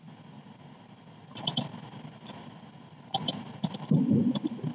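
Computer mouse clicking: a few faint clicks, several in quick pairs, spaced a second or more apart. A soft low rustle comes about four seconds in.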